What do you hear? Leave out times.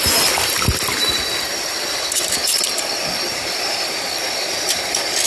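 Water splashing and trickling in short bursts as a scoop net is worked through a shallow stream among rocks, over a steady high hiss.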